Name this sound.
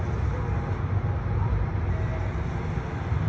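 vehicle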